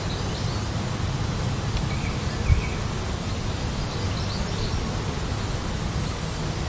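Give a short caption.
Outdoor ambience: a steady low background hum with faint bird chirps now and then.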